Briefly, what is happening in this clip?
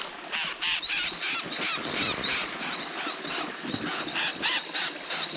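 Night chorus of small calling animals.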